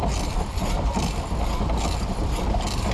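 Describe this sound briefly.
Pedal-driven paddle boat's crank and paddle-wheel drive running with a steady mechanical clatter, over a continuous low rumble.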